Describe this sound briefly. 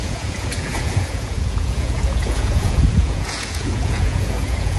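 Low, steady outdoor rumble beside open water.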